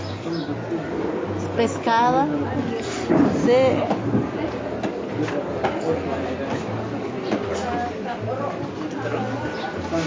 San Pedro La Laguna, Guatemala - Conversation in Tzutujil